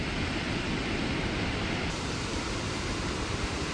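Floodwater pouring through a dam's open spillway gates: a steady rushing noise. About two seconds in it changes abruptly and turns brighter and hissier.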